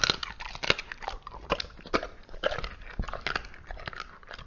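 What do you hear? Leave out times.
A Doberman chewing raw chicken: a dense run of wet, irregular crunches and bites.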